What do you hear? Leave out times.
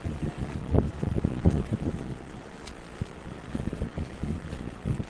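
Wind buffeting the microphone in uneven low gusts over a steady rushing hiss.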